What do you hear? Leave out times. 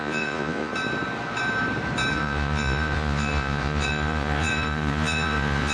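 A train running and drawing nearer, its rumble growing louder. Steady high ringing tones pulse in a fast, even rhythm over it.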